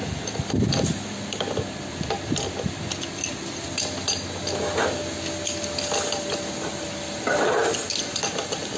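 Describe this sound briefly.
Scattered metallic clinks and knocks of a pipe wrench and spanner against the steel gears and castellated nut of a truck differential, with a few louder knocks spread through.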